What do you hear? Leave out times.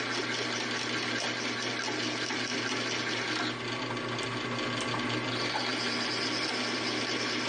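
WEN 4225 15-inch drill press at about 300 RPM driving a 5/8-inch high-speed-steel bit through one inch of hot-rolled steel: a steady motor hum under the hiss and grind of the cut. The cutting noise drops back and picks up again a few times, with scattered sharp clicks.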